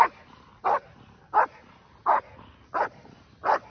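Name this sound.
dog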